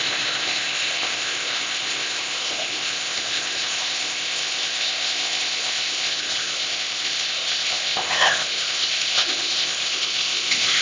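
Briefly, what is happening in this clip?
Chunks of taro sizzling in hot oil and masala in a kadai.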